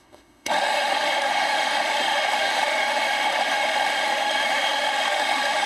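Macap espresso grinder switched on about a second in and running steadily while grinding coffee beans: a loud, even motor whine that holds unchanged, measured at about 90 decibels.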